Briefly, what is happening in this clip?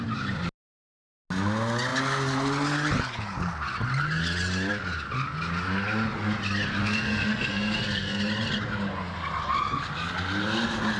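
Drift cars, among them a white BMW E34 5 Series, with engines revving up and down again and again as the tyres squeal and skid through slides.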